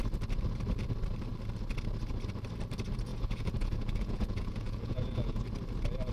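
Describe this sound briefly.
Light single-engine propeller aircraft's engine and propeller running steadily at low power during the roll along the runway after landing. It is heard from right behind the propeller on top of the cowling, so it comes through as a loud, steady low rumble with wind on the microphone.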